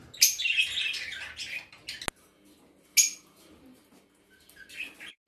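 Birds calling in a few loud, shrill bursts, the longest lasting over a second, with a single sharp click about two seconds in.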